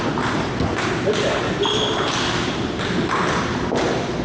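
Irregular sharp ticks of table tennis balls bouncing off tables and bats in a gym hall, over background chatter. A brief high squeak about two seconds in.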